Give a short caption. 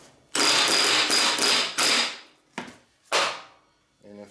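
Cordless impact wrench hammering a spindle pulley nut tight on a mower deck, in three bursts.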